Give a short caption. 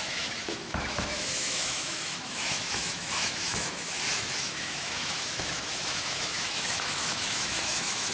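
Board eraser rubbing back and forth across a whiteboard, wiping off marker writing, in continuous strokes with a few light knocks.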